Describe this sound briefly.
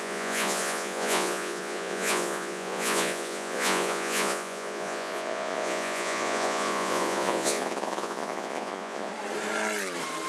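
Turbocharged TC2000 touring car engines running hard, the revs climbing and falling back at each gear change, several times in a row.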